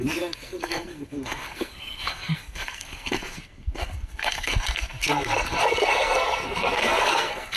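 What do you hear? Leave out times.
Water sloshing and splashing as a man wades into a shallow creek.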